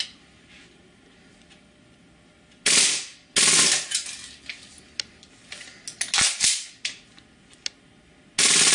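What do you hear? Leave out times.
WE KAC PDW gas blowback airsoft gun firing on full auto in bursts of rapid shots.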